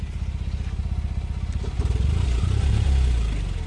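Small pickup truck's engine running with an even low pulse, revving up under load about halfway through and easing off near the end.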